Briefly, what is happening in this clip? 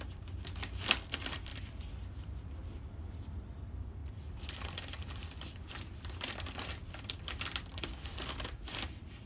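Plastic packet of wet wipes for screen doors crinkling and crackling in hands wearing disposable plastic gloves, as the packet is handled, opened and a wet wipe is pulled out.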